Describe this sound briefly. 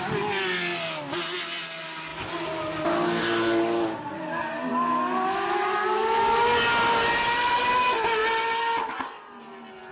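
Ferrari 360 N-GT race car's Michelotto-tuned 3.6-litre F131 V8, naturally aspirated, revving high and hard, the pitch climbing and dropping again and again through gear changes.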